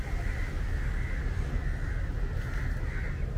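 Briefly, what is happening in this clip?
Birds calling continuously from the trees, an unbroken chatter of short calls, over a steady low rumble.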